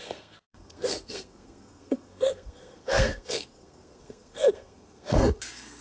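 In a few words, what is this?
parrot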